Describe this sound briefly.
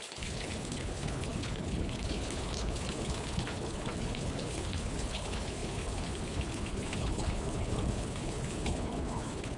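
Heavy rain pouring onto pavement and puddles, a dense hiss of countless drop hits.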